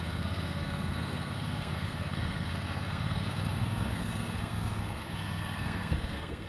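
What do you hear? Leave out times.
Husqvarna riding lawn mower's engine running steadily as the mower is driven across gravel.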